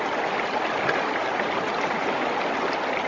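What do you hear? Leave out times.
Shallow rocky stream running steadily over stones, with a few brief knocks and low bumps from hands moving stones in the water.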